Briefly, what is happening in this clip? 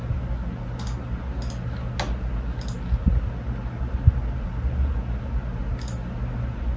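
Computer keyboard being typed on in irregular bursts.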